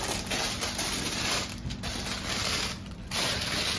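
Tissue paper rustling and crinkling as it is pulled open and unfolded by hand, in uneven bursts with a short lull near the three-second mark before a louder rustle.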